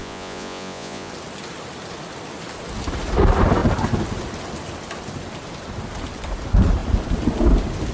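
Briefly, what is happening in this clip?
Steady rain with thunder.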